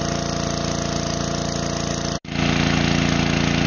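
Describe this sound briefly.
Engine of a large water pump running steadily with a constant hum.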